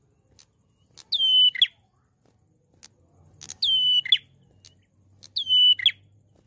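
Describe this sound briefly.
A caged prenjak klawu (ashy tailorbird) calling loudly.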